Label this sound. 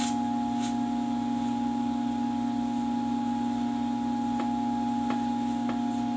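digging hands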